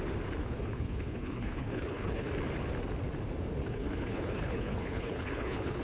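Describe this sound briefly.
Wind rushing over a GoPro Hero 8's microphone together with mountain-bike tyres rolling over gravel and dirt on a fast descent.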